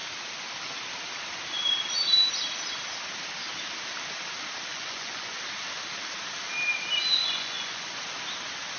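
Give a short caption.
Steady rushing of a shallow, rocky stream.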